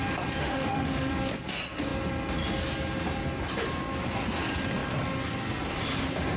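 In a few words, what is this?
factory machinery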